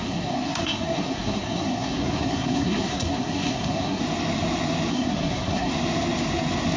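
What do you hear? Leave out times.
Broccoli in oyster sauce sizzling in a wok over a steady hum, with scattered crackles.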